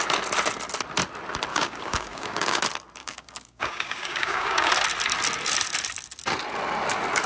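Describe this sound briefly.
Many marbles rolling and clattering down a wooden marble run.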